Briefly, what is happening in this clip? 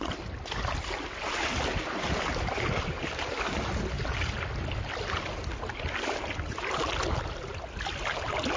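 Shallow river water rushing and splashing over a rock close to the microphone, surging unevenly.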